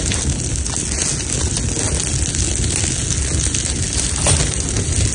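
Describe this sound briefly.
Small campfire catching again after being smothered: kindling crackling with scattered sharp snaps over a low rush of flame that grows steadily louder.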